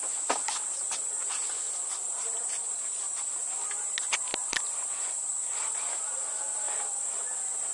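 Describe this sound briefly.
Insects droning steadily at a high pitch in rainforest. A few sharp knocks cut in.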